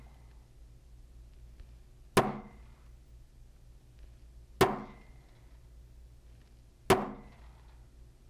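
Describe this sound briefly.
A brass mallet striking a steel design stamp on a copper disc resting on a metal bench block.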